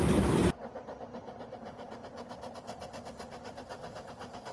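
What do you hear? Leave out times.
Narrow-gauge steam train.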